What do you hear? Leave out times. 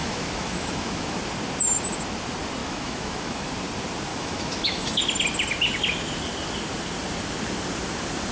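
Variegated fairy-wren calling.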